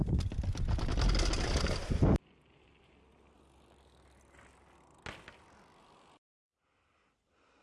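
Downhill mountain bike rattling and clattering down concrete steps, heard from a camera mounted on the bike, with heavy wind rumble on the microphone; it cuts off suddenly about two and a half seconds in. After that only a faint hum, with a single sharp knock about five seconds in.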